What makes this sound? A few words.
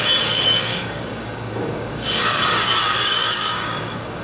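grinding wheel dresser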